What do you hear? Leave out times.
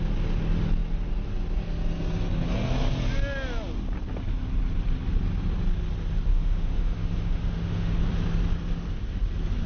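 V8 car engine under hard acceleration, heard from inside the cabin.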